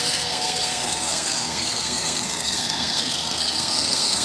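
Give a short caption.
Corn twist snack extruder production line running: a steady machine noise with a few constant hums and a high whine that slowly wavers up and down in pitch.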